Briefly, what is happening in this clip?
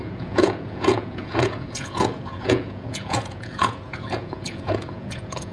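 Clear hard ice being bitten and chewed.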